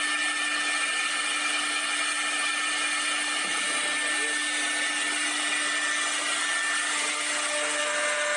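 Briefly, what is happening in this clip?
A 6 kW HSD air-cooled CNC router spindle running with a steady high whine while its bit cuts into a bark-covered log turning on the rotary axis, over a constant noise of cutting wood.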